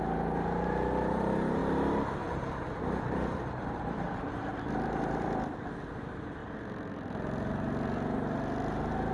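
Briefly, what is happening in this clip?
Rental go-kart engine heard onboard, revving up along the straights and dropping off into the corners, its pitch climbing and falling several times over the lap.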